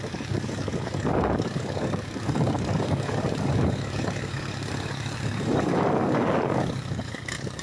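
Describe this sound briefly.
Motorcycle engine running steadily on a dirt mountain track, with irregular surges of wind and road noise on the microphone.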